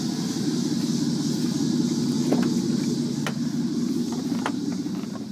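A 2000 Chevy Silverado 1500's 4.8-litre V8 idling steadily through its aftermarket exhaust (2.5-inch X-pipe, Mustang tips). A few light clicks come over it, and a sharp knock near the end, after which the engine sounds much fainter.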